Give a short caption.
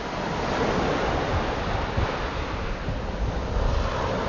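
Small waves washing onto a sandy beach.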